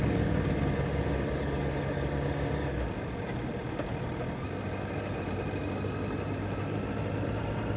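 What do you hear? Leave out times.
Kawasaki Z900's inline-four engine running while riding.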